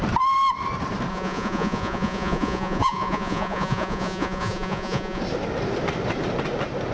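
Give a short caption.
A steam-hauled train drawing near, its running noise growing steadily louder.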